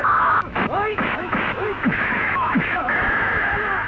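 Fight-scene soundtrack from an old film print: short shouts and grunts from the fighters, many in quick succession, with a few sharp hits, over a steady hiss.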